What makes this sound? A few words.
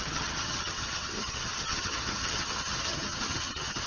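splashing water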